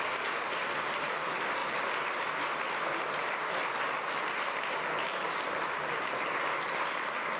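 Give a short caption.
Audience applauding steadily, a dense, even clapping that holds at one level throughout.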